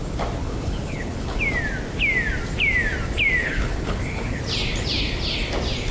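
A bird calling: about five quick whistled notes, each sliding down in pitch, then four harsher, broader notes just after the middle, over a faint low background noise with a few soft clicks.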